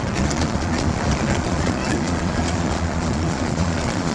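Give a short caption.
Amusement ride machinery running: a steady rumble with light, scattered clicking.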